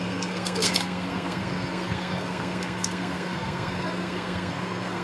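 Steady low hum of a fan or motor running, with a few light clicks and taps from hand work on a bare engine block: a pair about half a second in, one around two and a half seconds in and a couple near the end.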